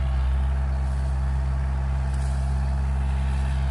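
A farm machine's engine running steadily, a low, even hum.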